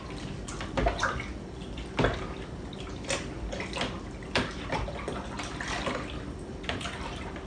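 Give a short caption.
Honey-and-cherry mead must being stirred hard with a spatula in a plastic bucket: irregular sloshing and splashing strokes with a few sharper knocks.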